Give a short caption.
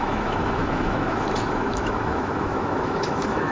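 Close-up chewing with many short wet clicks and lip smacks as a man eats fish curry with his fingers, with the occasional scrape of fingers on a metal plate.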